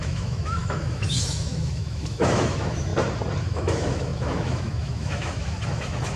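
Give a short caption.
Baby macaque screaming while an older macaque pins it down.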